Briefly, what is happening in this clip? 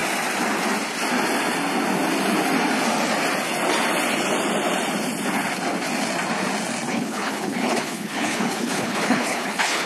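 Steady, loud rushing hiss of a fire hose's water jet spraying, with a few faint knocks.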